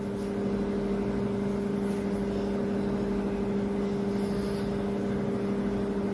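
Steady low electrical hum made of two unchanging tones, one an octave above the other, from a motor or mains-powered appliance.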